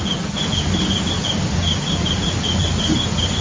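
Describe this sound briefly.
Outdoor insect chorus.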